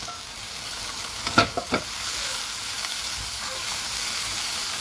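Ground-meat kebab patties and tomato-onion sauce sizzling in oil in a frying pan while a wooden spatula stirs them. A few knocks of cookware come about one and a half seconds in, and the sizzle grows louder just after.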